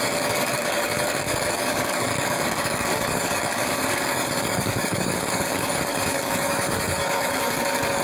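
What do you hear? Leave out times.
Snowmobile engines idling at the drag-race starting line.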